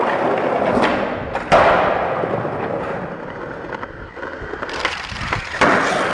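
Skateboard wheels rolling on concrete, with sharp clacks of the board hitting the ground, the loudest about one and a half seconds in and another about five and a half seconds in; the rolling fades away near the end.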